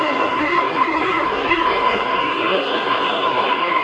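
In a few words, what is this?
model train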